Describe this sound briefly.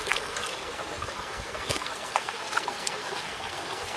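Shallow stream water running and trickling over a pebble bed.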